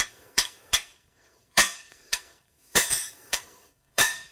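Hammer blows on the end of a cam bearing removal tool's driver bar, about eight sharp metallic strikes at an uneven pace. The bar is driving a worn cam bearing out of a Ford 302 V8 block's cam bore.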